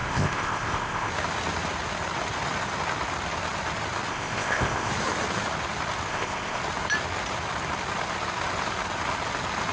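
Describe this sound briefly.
Steady rain falling, an even hiss of drops.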